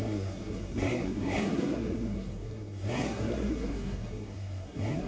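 5.3-litre V8 running through a single-exit exhaust with a Magnaflow muffler, loud and deep-toned, revved from the tip with the pitch climbing about a second in, again about three seconds in, and near the end.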